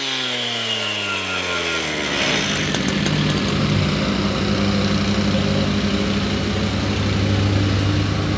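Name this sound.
disc cutter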